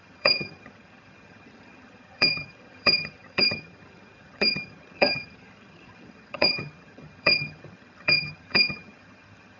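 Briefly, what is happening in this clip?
Keypad of a BUSE BS 100 bus on-board computer (IBIS control unit) giving a short high beep with each key press, about a dozen presses at irregular spacing, some in quick pairs.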